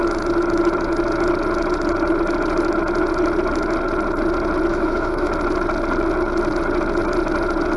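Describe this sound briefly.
Motorcycle engine running steadily at low speed, heard from a camera mounted on the bike.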